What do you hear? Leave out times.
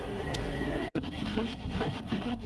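Steady machine hum with several held tones.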